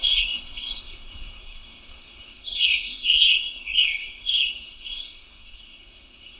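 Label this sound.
bird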